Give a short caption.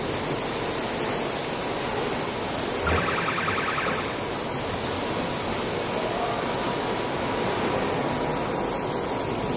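Automatic bottling line running, its star wheels and conveyor carrying plastic bottles.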